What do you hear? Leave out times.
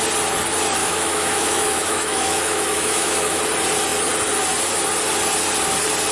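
Bobcat 773 skid-steer loader's diesel engine running steadily at close range, a loud, even drone with a few held tones.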